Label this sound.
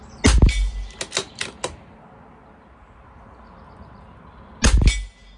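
rifle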